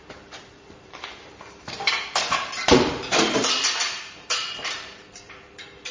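A burst of clattering and knocking from hard objects being handled, dense and loudest from about two to four and a half seconds in, with scattered lighter clicks before and after, over a faint steady hum.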